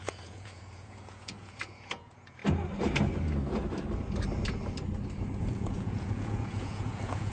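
A few light clicks, then the 1963 Oldsmobile F-85 Cutlass's 215 aluminum V8, fitted with glasspack mufflers, fires suddenly about two and a half seconds in and settles into a steady idle, running well.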